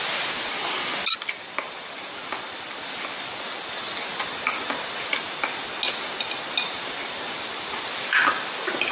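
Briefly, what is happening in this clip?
Scattered light clicks and taps of an eating utensil against a dish.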